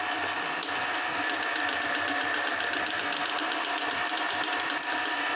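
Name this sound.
meat grinder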